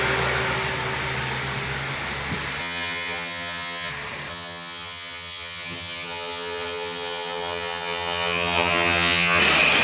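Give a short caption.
Road traffic passing close.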